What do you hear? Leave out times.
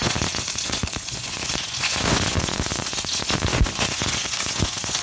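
Sliced onion and garlic sizzling and crackling in hot oil in a frying pan.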